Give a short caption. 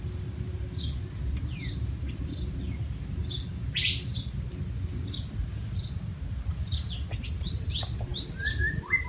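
Bird chirping.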